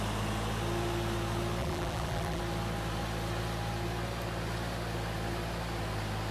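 Tractor diesel engine running steadily under load while its rotary tiller churns through a flooded rice paddy; the sound drops away abruptly near the end.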